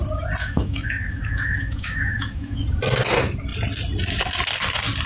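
Scissors snipping open a paper spice sachet, two sharp snips. About two and a half seconds in comes a sudden burst of rustling and crackling as the sachet is shaken out over a cooking pan.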